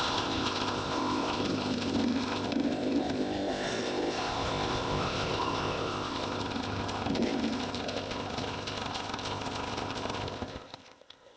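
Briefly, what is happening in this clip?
KTM 300 XC-W's single-cylinder two-stroke engine under way, its revs rising and falling again and again as it accelerates and backs off.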